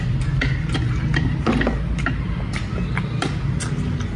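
A child eating noodles with a fork from a plate: irregular small clicks, two or three a second, over a low steady hum.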